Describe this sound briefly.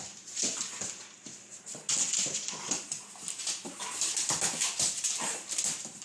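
A German Shepherd and a Doberman play-wrestling on a hardwood floor: a dense, irregular run of claw clicks and scuffles, mixed with the dogs' own vocal sounds.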